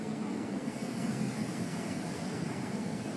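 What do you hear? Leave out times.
Water spray from a rollover car-wash machine rushing against the car's body and windshield, heard from inside the cabin, growing louder as the spray passes over.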